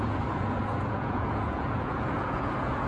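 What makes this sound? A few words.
traffic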